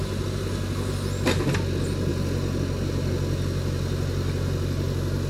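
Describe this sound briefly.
JCB 3DX backhoe loader's diesel engine running steadily while the backhoe arm digs and swings soil, with a few sharp knocks from the working digger.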